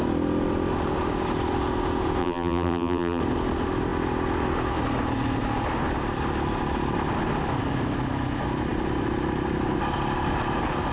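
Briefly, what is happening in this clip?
Motorcycle engine running while the bike is ridden.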